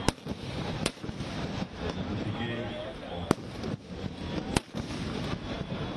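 Firecrackers bursting in a burning Ravana effigy: four sharp bangs spread over a few seconds, with voices underneath.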